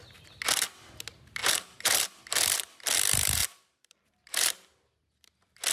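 Cordless impact wrench hammering on the centre bolt of an engine's toothed timing pulley, in a run of short bursts with one longer burst about halfway through.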